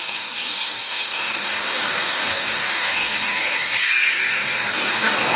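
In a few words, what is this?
table saw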